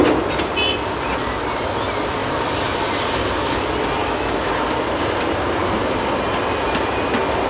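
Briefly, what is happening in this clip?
Heavy diesel engines of a Caterpillar 330F excavator and a Claas Axion 810 tractor running steadily.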